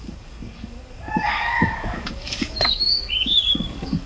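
A rooster crowing faintly: one crow lasting about a second, starting a little over a second in. A few short, high bird chirps follow near the end, over soft low knocks.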